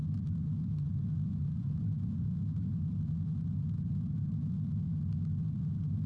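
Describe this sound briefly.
Police patrol car driving flat out at over 100 mph: a steady drone of engine, road and wind noise.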